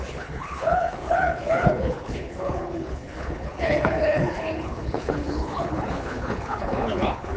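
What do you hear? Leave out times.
People talking in short phrases, over a steady low rumble.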